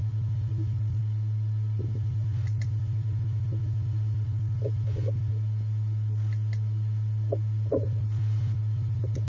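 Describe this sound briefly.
Steady low hum from a YG300 mini LED projector: one deep tone with fainter overtones above it, unchanging throughout. A few faint short clicks are scattered through it.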